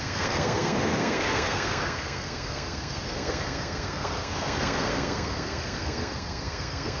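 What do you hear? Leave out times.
Waves breaking and washing on a pebble beach.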